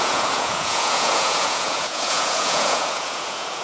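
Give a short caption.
Small waves breaking and washing through the shallows around a grounded boat's hull.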